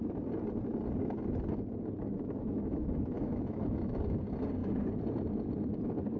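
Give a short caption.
A downhill gravity kart, which has no engine, rolling fast over an asphalt track: a steady noise of wheels on pavement and wind.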